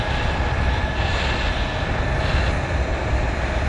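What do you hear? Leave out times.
Harley-Davidson LiveWire electric motorcycle accelerating.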